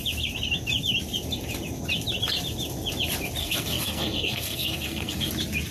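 A brood of week-old Rhode Island Red and Cornish Rock chicks peeping continuously, many short high chirps overlapping, with faint scattered ticks.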